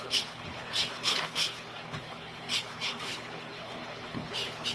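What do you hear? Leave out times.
Bee smoker's bellows being pumped.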